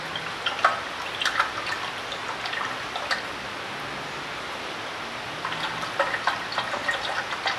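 Brake fluid glugging and splashing as it pours from a narrow-mouthed plastic bottle into a power brake bleeder's plastic reservoir. The gurgles come in two irregular spells with a quieter pause in the middle, over a steady hiss.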